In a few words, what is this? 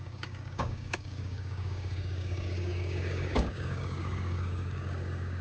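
road traffic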